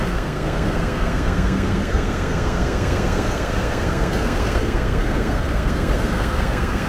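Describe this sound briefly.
Fast-flowing river floodwater rushing steadily over a submerged path and around railings, with wind rumbling on the microphone.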